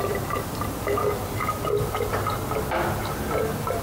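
Water poured in a thin stream from a small beaker into a narrow measuring cylinder, heard as faint, irregular drips and small plinks as the cylinder fills.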